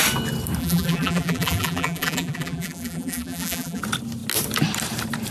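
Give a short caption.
Irregular metal clicks and clacks of locking pliers (vice grips) struggling with a spring hose clamp on a rubber coolant hose.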